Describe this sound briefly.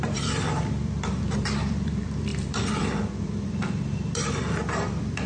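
A spatula stirring and scraping through a soupy vegetable curry in a black kadai, a dozen or so rasping scrapes against the pan, some in quick pairs, over a steady low hum.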